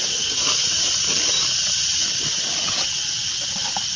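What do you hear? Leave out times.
Dense, steady insect chorus, high-pitched and continuous.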